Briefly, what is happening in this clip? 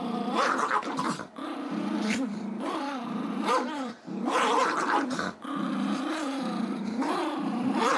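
Small dogs, a Chihuahua–Yorkie mix and a Yorkshire terrier, growling without pause while they play tug-of-war over a squeaky toy.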